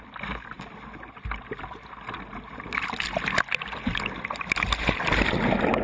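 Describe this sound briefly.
River water splashing and rushing around a whitewater playboat as the kayaker works it with paddle strokes.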